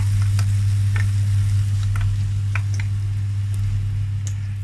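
Hot sunflower oil in a frying pan crackling with scattered pops that thin out as the bubbling subsides, over a steady low hum.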